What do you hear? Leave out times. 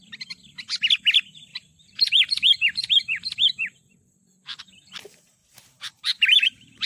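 Sooty-headed bulbul singing.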